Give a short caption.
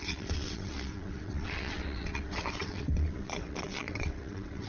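A rabbit mouthing and tossing a clear plastic toy on a fabric couch: scattered light clicks and rattles of the plastic pieces.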